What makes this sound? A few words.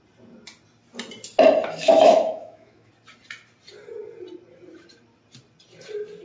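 kitchen utensils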